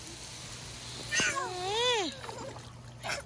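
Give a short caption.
Water splashing in a shallow inflatable kiddie pool as a toddler kicks through it.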